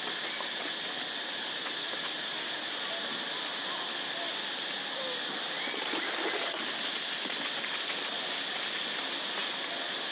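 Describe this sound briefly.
Steady outdoor ambience in a forest clearing.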